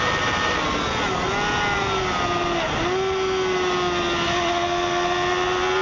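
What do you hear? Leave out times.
2006 Yamaha R6's 600cc inline-four racing engine at high revs, heard onboard: its pitch sweeps slowly down and back up through the corners.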